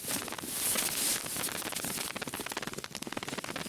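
Footsteps crunching and scuffing over gravel, stones and dry leaf litter, heard as a run of quick, irregular clicks and crackles.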